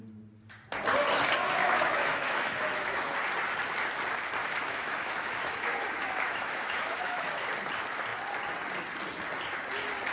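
A held sung note fades away, then about a second and a half in a roomful of people starts applauding, steady clapping with a few voices calling out.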